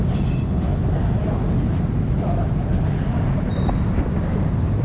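Steady low rumble of garage background noise, with two brief metallic clinks: one about half a second in and one near four seconds in.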